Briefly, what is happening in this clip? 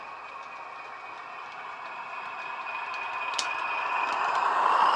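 Recorded Class 40 diesel sound from an ESU LokSound decoder, played through a model locomotive's small speakers.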